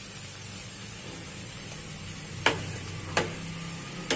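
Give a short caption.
Potato, cauliflower and tomato bhaji sizzling in a frying pan, a steady soft hiss.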